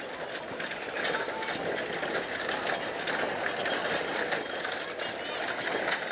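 Footsteps of a marching column of cadets on a tarmac road, a dense patter of many small ticks, mixed with the steady chatter of spectators along the route.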